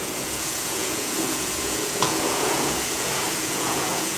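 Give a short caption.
Steady hiss of a lit gas stove burner under a flat griddle toasting bread.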